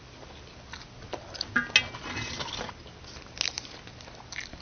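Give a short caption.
Close-miked eating sounds: a person chewing and crunching food.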